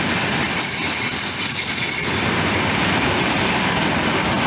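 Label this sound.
train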